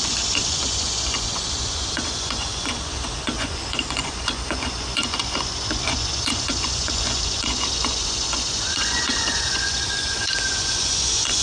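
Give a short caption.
Irregular light metallic clicks and taps of a wrench on steel hydraulic hose fittings as they are snugged down onto the trencher's hydraulic cylinder.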